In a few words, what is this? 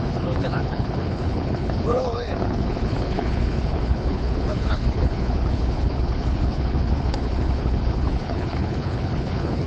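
boat engine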